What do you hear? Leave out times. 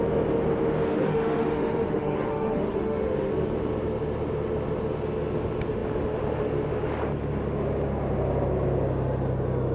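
Can-Am Commander XT 1000 UTV's V-twin engine running under way at a steady speed.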